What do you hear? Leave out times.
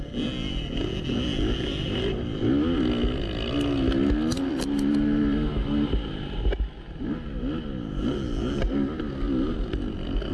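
MX1 motocross bikes racing, their engines revving up and falling back again and again, with several overlapping engine notes.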